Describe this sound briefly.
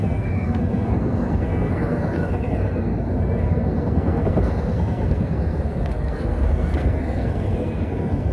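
Freight train cars rolling past close by: a steady rumble of steel wheels on rail as a string of empty intermodal well cars goes by.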